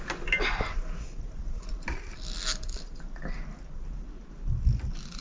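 Light clicks and scrapes of hands handling a portable electric sewing machine whose bobbin thread has run out, with fabric rustling; the machine's motor is not running.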